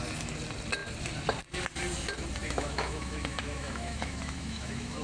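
Hot oil sizzling in a steel wok over a gas wok burner, with flames flaring in the pan and a steady low burner rumble underneath. A metal ladle and spatula scrape and clink against the wok now and then, and the sound drops out briefly about one and a half seconds in.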